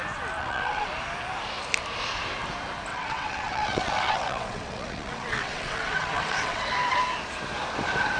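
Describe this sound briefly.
Two Porsche twin-turbo V8s, a Cayenne Turbo and a Panamera Turbo, accelerating flat out down a runway in a drag race. Their engines rise in pitch and grow steadily louder as the cars close in.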